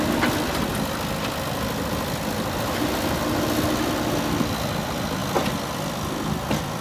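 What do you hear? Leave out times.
JCB 3DX Super backhoe loader's diesel engine running, revving up and settling back several times under load as the front bucket pushes sand, with a few sharp knocks.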